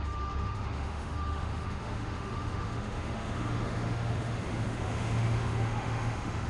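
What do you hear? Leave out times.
City street traffic noise: a steady low rumble of vehicles running on the road.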